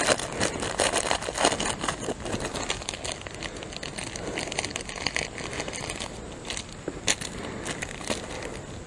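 Dry pine needles and leaf litter crunching and rustling under someone shifting and crouching, with close clothing and gear rustle: a dense run of small crackles that thins out in the second half.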